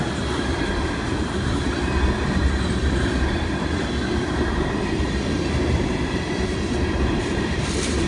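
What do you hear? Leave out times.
Freight train cars rolling past: a steady rumble of wheels on rail.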